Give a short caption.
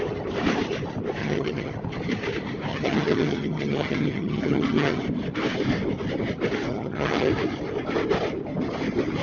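Passenger train running at speed over a river bridge, heard at an open coach window: a loud, continuous rumble of wheels on the track with repeated clacks, and wind buffeting the microphone.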